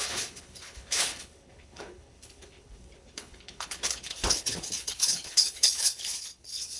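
Wire whisk clinking and scraping against the sides of a small metal saucepan as melting cream cheese and butter are whisked, with a few separate clinks first, then fast, dense strokes from about halfway in until shortly before the end.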